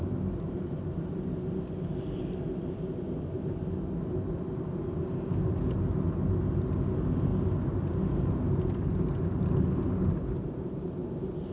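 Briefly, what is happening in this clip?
Car cabin noise while driving.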